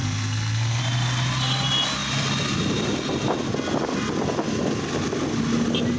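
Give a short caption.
Roadside traffic noise with people talking.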